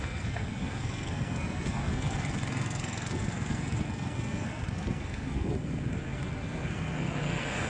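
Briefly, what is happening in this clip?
Motorcycle engines running steadily close by.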